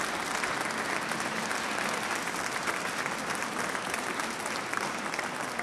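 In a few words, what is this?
applause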